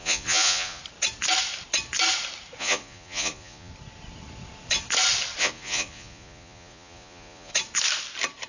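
Kalibrgun Cricket 2 Tactical .22 PCP bullpup air rifle fired about five times, about one to two seconds apart. Each shot is a sharp crack with a short hiss after it, and there are lighter clicks between the shots.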